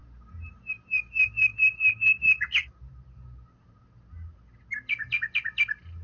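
A gull calling in two quick series of short, evenly spaced notes: about nine in a row, then a couple of seconds later a shorter run of about five.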